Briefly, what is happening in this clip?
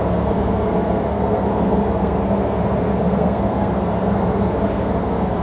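Steady low drone of a tanker under way: engine and machinery hum with a constant low tone, unchanging throughout.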